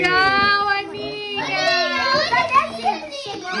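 Several young children shouting and squealing excitedly over one another, high voices with long drawn-out, gliding cries.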